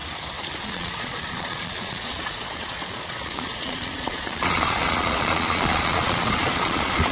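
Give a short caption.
Steady rushing outdoor noise, water-like, with faint low knocks.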